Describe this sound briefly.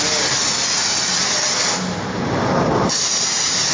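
Pressure-washer jet spraying water onto a foam-covered car, a steady hiss.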